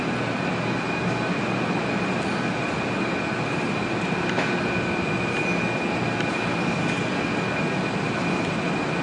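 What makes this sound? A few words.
machinery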